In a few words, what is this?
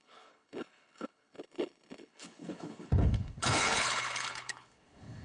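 crash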